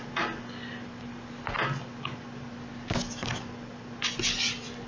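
Scattered light clicks and taps, about six of them, with a short rustle near the end: the wig, pins and sewing tools being handled on the mannequin head.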